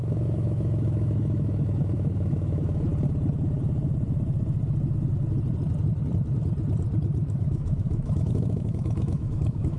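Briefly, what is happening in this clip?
Harley-Davidson Fat Boy's V-twin engine running steadily under way. Its note rises as it accelerates.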